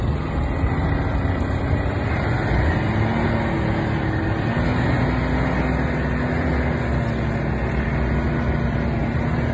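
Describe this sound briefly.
Snowmobile engine running under way while riding. Its pitch steps up and down with the throttle over a steady rushing ride noise.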